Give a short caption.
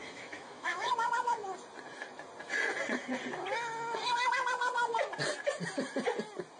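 A cat yowling in a series of long, wavering calls.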